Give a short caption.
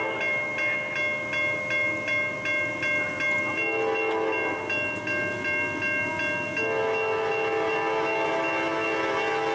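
Diesel freight locomotive horn, the lead GE D9-44CW of a Norfolk Southern train, blowing its crossing signal as it approaches a grade crossing.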